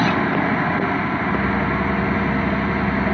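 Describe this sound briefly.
Komatsu D70LE crawler bulldozer's diesel engine running steadily as it pushes soil, with a couple of sharp clicks.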